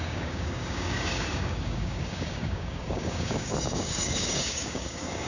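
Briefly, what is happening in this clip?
BNSF double-stack intermodal freight train rolling past at close range.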